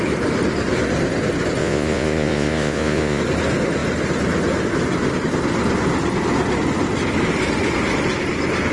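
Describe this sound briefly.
Swaraj 8100 combine harvester running steadily at working speed: engine and threshing machinery.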